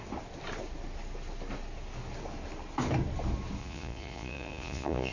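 Tama Toshi Monorail 1000-series train standing at its terminal platform, a low steady hum under it. A sharp knock comes about three seconds in, a few faint short high tones follow, and another knock comes at the very end.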